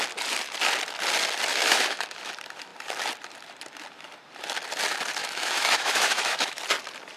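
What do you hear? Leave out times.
Irregular crinkling and rustling of something being handled, in uneven bursts.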